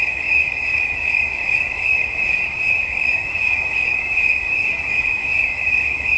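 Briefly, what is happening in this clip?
Cricket singing: a steady, high-pitched, rapidly pulsing chirp that never pauses.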